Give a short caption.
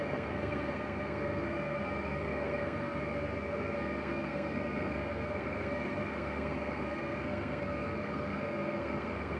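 A steady machine hum with a constant high whine, unchanging throughout.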